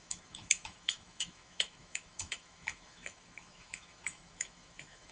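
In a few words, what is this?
clicks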